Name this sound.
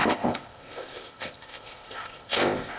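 wooden box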